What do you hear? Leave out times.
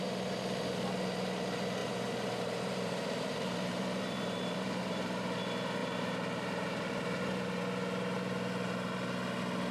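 Small John Deere tractor's diesel engine running steadily under load at an even pitch, pulling a weight-transfer sled.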